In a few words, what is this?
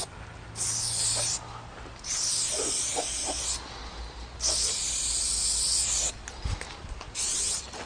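spray can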